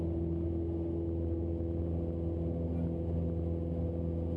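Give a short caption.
Cessna 172's piston engine and propeller running at full power, heard from inside the cabin as a steady, even drone.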